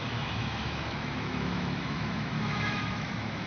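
Steady low background rumble, with no words over it.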